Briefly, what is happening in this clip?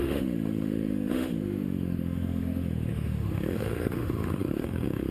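Honda CRF250R's single-cylinder four-stroke engine heard from on board, its pitch climbing and dropping again and again as the bike is ridden hard.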